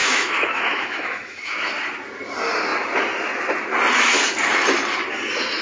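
Covered hopper freight cars rolling past close by: loud, rough noise of steel wheels on rail that rises and falls as the cars go by.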